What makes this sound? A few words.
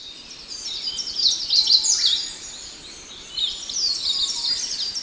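birds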